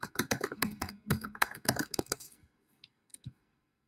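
Typing on a computer keyboard: a quick run of keystrokes for about two and a half seconds, then a few scattered clicks.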